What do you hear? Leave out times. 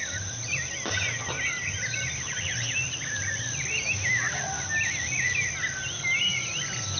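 Dawn chorus of many small birds chirping over a steady high insect trill, with a low uneven rumble underneath.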